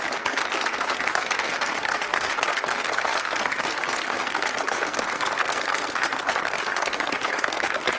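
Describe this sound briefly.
Audience applauding in a long, steady round of clapping.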